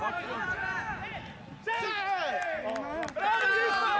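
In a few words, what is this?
voices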